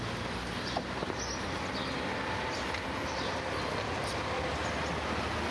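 City street traffic: the steady noise of cars passing, with one sharp click about a second in.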